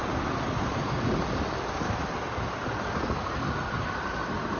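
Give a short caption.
City traffic ambience: a steady wash of cars passing on the road beside the embankment, with some low wind rumble on the microphone.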